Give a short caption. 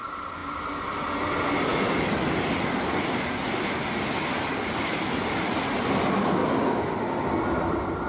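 An ICE 2 high-speed electric train (DB class 402) passes at speed on the rails.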